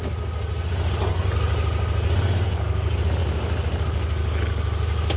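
Honda side-by-side utility vehicle's engine running as it drives slowly, a steady low hum that is nice and quiet.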